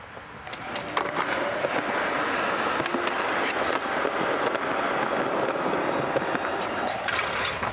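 Skateboard wheels rolling over rough concrete, starting about a second in and fading near the end, with several sharp clacks of the board striking the concrete.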